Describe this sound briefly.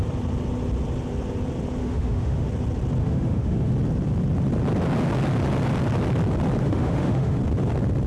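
Donzi 43 ZR and 38 ZR offshore powerboats running at high speed.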